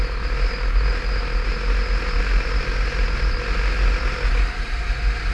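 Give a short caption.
Wind rushing and buffeting over the camera's microphone on a moving motorcycle, with the bike's engine running steadily at road speed underneath.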